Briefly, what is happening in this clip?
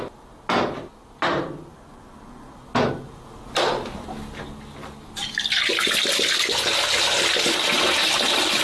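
Wooden bath tray and other bathroom items being handled and set in place: a series of sharp knocks, clicks and clinks.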